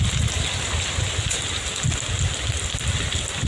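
Low, gusting wind rumble on the microphone over a faint steady hiss, with a few small sharp crackles from the wood fire and the pot of masala cooking on it.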